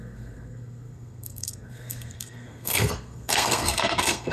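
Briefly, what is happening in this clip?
Metal costume jewelry clinking and plastic bags crinkling as a hand rummages through a pile of jewelry.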